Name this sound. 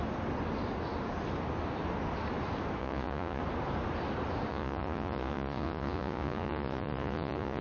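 subway train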